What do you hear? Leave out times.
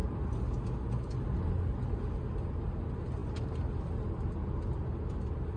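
Ford SVT Focus's four-cylinder engine and tyre noise heard from inside the cabin while driving in town.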